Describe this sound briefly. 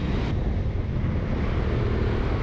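Bajaj Pulsar NS200's single-cylinder engine running under way.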